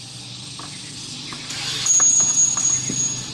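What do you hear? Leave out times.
A few light metal clicks of an L-shaped key working a bolt on the scooter's cylinder head.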